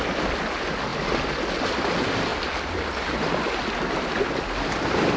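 Steady rush of a fast-flowing creek, with a low, unsteady rumble of wind on the microphone underneath.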